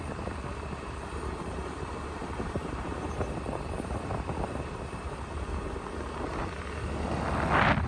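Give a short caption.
Steady wind buffeting and road rumble from riding in a moving vehicle.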